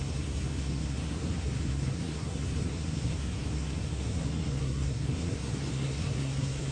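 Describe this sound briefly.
Helicopter heard from inside the cabin in flight.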